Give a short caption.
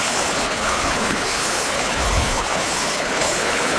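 Rocky stream rushing steadily.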